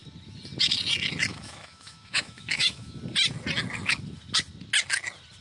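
French bulldog puppies growling and grunting low while play-fighting, with about five short, sharp, high yips scattered through.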